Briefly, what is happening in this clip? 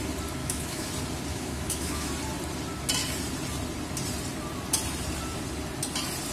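Paneer cubes sizzling as they shallow-fry in oil in a metal kadai. A flat spatula stirs them and now and then knocks or scrapes sharply against the pan.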